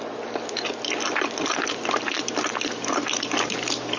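Close-miked chewing of a mouthful of shepherd's pie with a crisp baked potato topping. From about a second in comes a quick, irregular run of small wet clicks and crunches.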